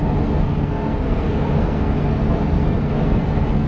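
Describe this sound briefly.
Cabin noise inside a battery-electric New Flyer Xcelsior XE40 city bus: a steady hum made of a few held tones over a low rumble, with no change in pitch.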